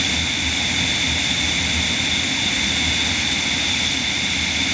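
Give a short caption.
Steady in-flight noise of a magniX magni500 electric-powered DHC-2 Beaver floatplane heard from under its wing: propeller and airflow rush, with a low hum and two steady high-pitched whines that hold unchanged throughout.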